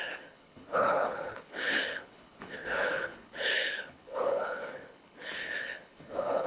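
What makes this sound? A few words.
breathing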